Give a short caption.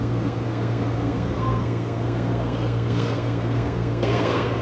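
Steady mechanical hum of a rolled ice cream cold plate's refrigeration compressor and fan running.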